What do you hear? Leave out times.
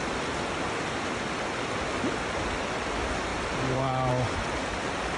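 Steady rush of a shallow, rocky river flowing below a dam spillway.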